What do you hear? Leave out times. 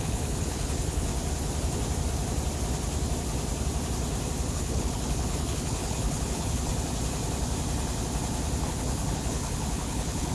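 Sawmill engine running steadily, a low, even drone with a fast throb underneath and a hiss on top, with no change in speed or load.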